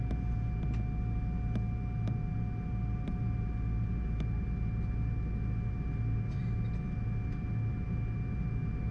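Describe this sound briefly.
Cabin noise inside a Boeing 777-300 holding still on the ground: the Rolls-Royce Trent 892 engines running at idle, a steady low rumble with a constant high whine over it.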